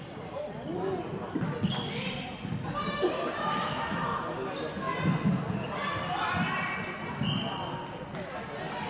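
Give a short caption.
Floorball being played on an indoor court in a large, echoing sports hall: shoes squeaking on the court floor, plastic sticks and ball clicking, and players calling out.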